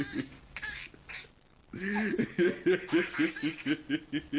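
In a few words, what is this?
laughter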